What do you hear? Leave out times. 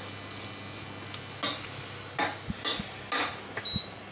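Wooden spoon knocking and scraping against a stainless steel saucepan as sliced mushrooms are stirred in melted butter: irregular clacks, some in quick runs of three or four.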